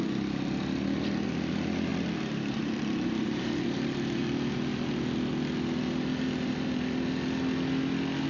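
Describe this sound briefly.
Rusi Macho 175 motorcycle's single-cylinder engine running under way.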